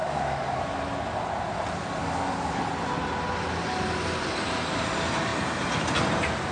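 Street traffic: the steady road noise of cars and buses driving past on a city road.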